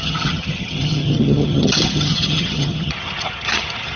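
Bare feet walking through grass and dry brush, with two sharp cracks of twigs, one about two seconds in and one a little before the end, over a low rumble in the first three seconds.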